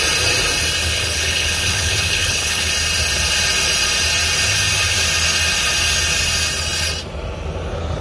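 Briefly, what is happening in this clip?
Long-handled gas torch flame burning into a two-stroke motorized bike exhaust pipe to burn off carbon buildup: a loud, steady hissing rush.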